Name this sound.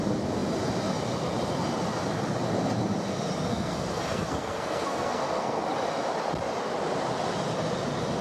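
freight train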